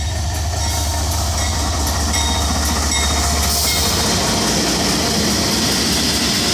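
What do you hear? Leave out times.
CSX freight locomotive sounding its air horn for a grade crossing: three chord blasts.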